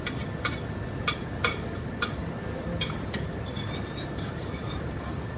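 Metal palette knife clicking and scraping against a frying pan as it is worked under pancakes to flip them: a quick string of sharp clicks over the first three and a half seconds, then softer scraping.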